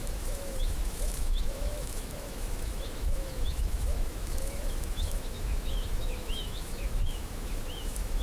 Kelling Heath, Unnamed Road, Holt, UK - Kelling Heath 2 by Ali Houiellebecq
Walking through trees on the edge of a heath and listening to the birds basking in the sunshine of a June day in Lockdown in North Norfolk in the UK. Recording made by sound artist Ali Houiellebecq.